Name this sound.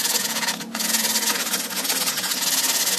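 sandpaper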